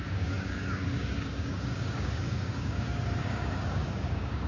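Steady street traffic noise with the low, even hum of engines running.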